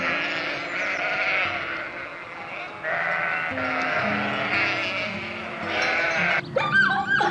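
A large flock of sheep bleating, many calls overlapping into a continuous chorus. About six and a half seconds in, the flock stops and short calls that rise and fall in pitch take over.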